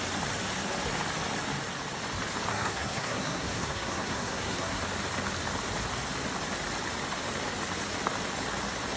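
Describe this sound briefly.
Steady rush of shallow river water, an even hiss with a few faint ticks.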